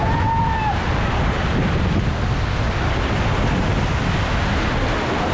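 Loud, steady rush of whitewater rapids churning around an inflatable raft, with wind buffeting the camera microphone.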